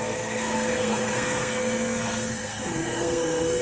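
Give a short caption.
Vacuum cleaner running steadily.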